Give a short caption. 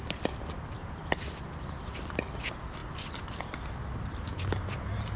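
Pickleball play.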